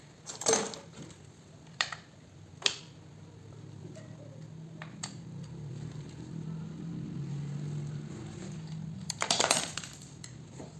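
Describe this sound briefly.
A screwdriver clinking and tapping against the metal parts of a dismantled chainsaw: a handful of sharp, separate knocks.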